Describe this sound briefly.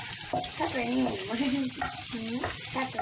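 Chopped garlic and onion sizzling in oil in a nonstick frying pan, stirred with a wooden spatula that knocks and scrapes against the pan in many sharp, irregular taps over a steady frying hiss.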